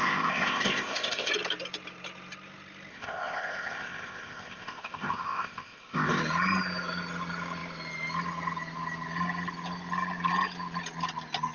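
JCB 3DX backhoe loader's four-cylinder diesel engine running as the front loader bucket works a load of gravel. It revs up about six seconds in and holds a steady higher note, with scattered metallic clanks and rattles.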